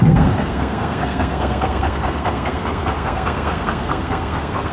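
A large white curly-coated dog panting steadily with its tongue out and saliva dripping. A single dull thump about a third of a second in is the loudest sound.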